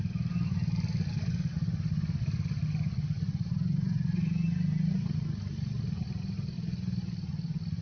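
A motorcycle engine running steadily, a low pulsing hum that grows a little louder about four seconds in and cuts off abruptly near the end.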